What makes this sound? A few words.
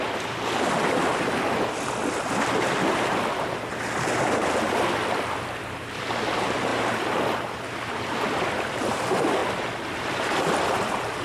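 waves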